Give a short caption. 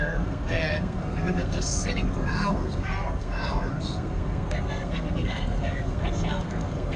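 Cab noise of a Western Star 5700XE semi truck under way: a steady low engine and road rumble with a few steady hum tones. Voices or speech-like sounds come and go over it.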